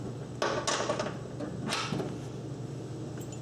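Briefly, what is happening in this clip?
Irregular clicks and knocks of hand tools and the hard plastic grass-catcher chute being worked against a riding mower's deck.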